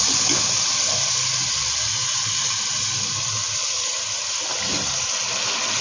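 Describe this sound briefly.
Chicken pieces and spiced masala frying in oil in a metal pan, with a steady sizzle as a steel spoon stirs and scrapes them.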